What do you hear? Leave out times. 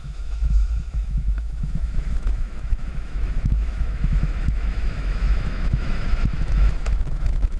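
Wind buffeting a GoPro microphone on a moving snowboarder, a constant low rumble.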